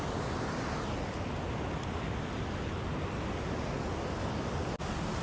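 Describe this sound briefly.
Loud, steady rush of whitewater pouring over a low river dam and churning in the pool below it.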